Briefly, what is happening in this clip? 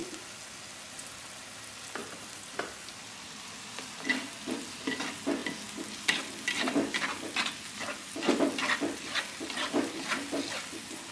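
Wooden spatula scraping and stirring a blended spice-and-tomato paste as it sautés in a wok, over a steady low sizzle.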